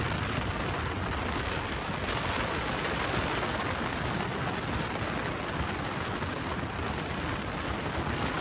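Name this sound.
wind noise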